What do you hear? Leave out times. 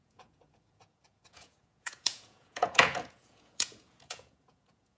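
Acrylic brush pen tip dabbing and stroking on black cardboard: a run of small taps and scratches, with a few louder knocks as the pens are handled.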